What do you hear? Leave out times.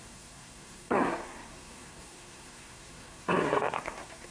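Scattered gunshots: about eight irregular shots, some in quick pairs, each dying away in an echo, some with a crackling, volley-like edge.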